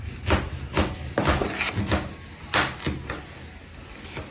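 A handful of light, irregular clicks and taps, most likely the spoon knocking against the ceramic mixing bowl, as crêpe batter drizzles off the spoon back into the bowl.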